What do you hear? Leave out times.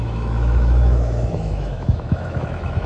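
Motor vehicle engine running steadily, slowly growing louder.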